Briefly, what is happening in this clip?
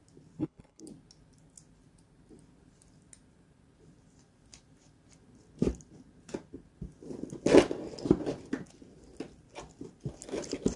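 Small metal clicks, taps and scratchy rattling from handling a metal watch bracelet and a screw-type link removal tool.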